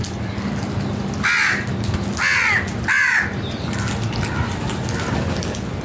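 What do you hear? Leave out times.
House crows cawing: about ten single harsh caws, each short and falling in pitch, spaced irregularly, over a steady background hiss.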